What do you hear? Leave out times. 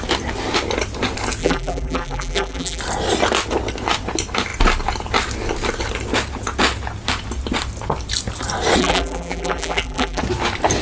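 Close-miked eating of dahi puri: crisp puri shells filled with yogurt being bitten and chewed, with many sharp crunches all the way through.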